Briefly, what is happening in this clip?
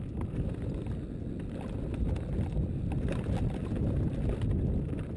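Mountain bike descending a rough dirt and rocky trail at speed: tyres over dirt and stones, the bike rattling with constant knocks and clicks, and wind rushing over the microphone.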